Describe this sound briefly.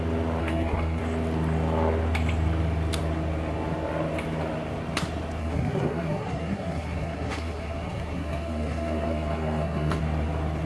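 A steady low mechanical hum, like an idling engine or motor, with a few faint clicks and knocks scattered through it.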